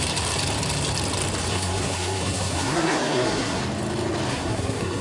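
Drag racing cars' engines idling loudly with a steady, heavy rumble at the start line, with a brief rise and fall in pitch about three seconds in.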